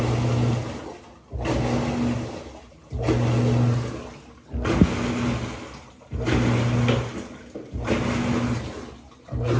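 Panasonic NA-F160B6 top-load washing machine agitating in the wash stage of its self-test. The motor hums in strokes of about a second and a half, with short pauses between them, while the water churns in the drum.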